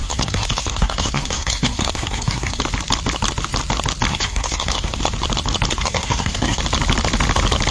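Small electric motor turning a miniature concrete mixer's drum loaded with wet concrete, running steadily with a fast, continuous rattling chatter.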